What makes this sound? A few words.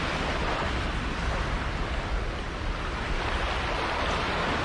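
waves and wind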